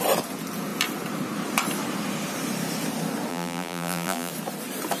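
A few light knocks and clicks as a small metal receiver and a cardboard box are handled on a tiled floor, over a steady low background rumble.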